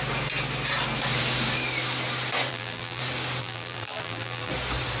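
A steady low hum with four separate sharp clicks of a spatula knocking against a steel wok.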